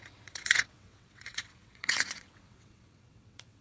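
Plastic press-on nails clicking and scraping against each other and the clear plastic organizer tray as fingers pick through a compartment: three brief rattles about a second apart, then a faint tick near the end.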